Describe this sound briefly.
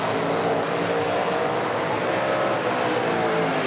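Limited Sportsman dirt-track race cars running laps together, the engines revving up and falling off in pitch over and over as they go through the turns and down the straights.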